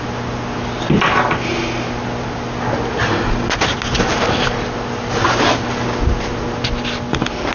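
A few sharp clicks and knocks from small plastic wiring connectors and tools being handled and set down on a wooden workbench, with soft rustling between them. The loudest knock comes about three and a half seconds in, and two more quick clicks come near the end.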